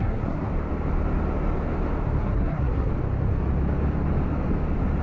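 TVS Ntorq 125 scooter's single-cylinder engine running while riding at about 40–45 km/h, mixed with steady wind rush on the microphone.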